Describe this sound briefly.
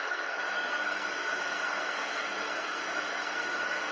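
Deckel FP3 milling machine running with a steady gear whine.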